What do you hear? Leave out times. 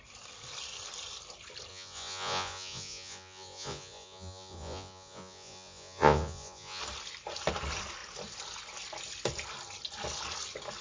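Tap water running into a plastic basin of Malabar spinach leaves as they are rinsed by hand.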